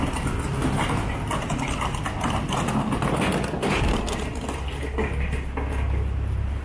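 Footsteps on pavement, an irregular run of short clicks, over a steady low rumble of street traffic that grows stronger in the second half.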